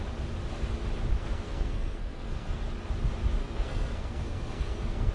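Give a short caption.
Wind buffeting the microphone over open water, with the wash of waves and a steady low hum underneath.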